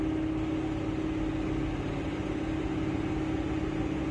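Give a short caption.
Engine idling with a steady hum.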